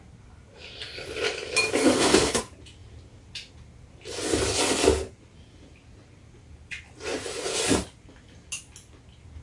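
Ramen noodles slurped off chopsticks three times, each slurp lasting about a second, with a few light clicks of chopsticks against the dishes in between.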